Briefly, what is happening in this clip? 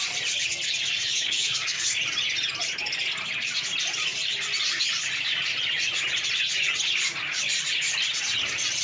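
Many caged budgerigars chattering and chirping together in a dense, unbroken chorus.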